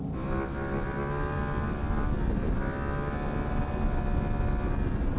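Motorcycle engine running under way on the road, its note climbing gently, dipping briefly about halfway, then holding steady over a low rumble.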